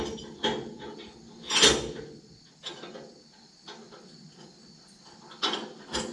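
Irregular clanks and scrapes of metal from work at a flatbed trailer's hitch: a burst at the start, another about one and a half seconds in, and a cluster of three near the end.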